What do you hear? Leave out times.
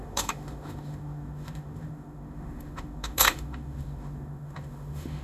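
Light clicks and rattles of wire connectors and small metal parts handled while wiring up a diesel heater's leads at a battery.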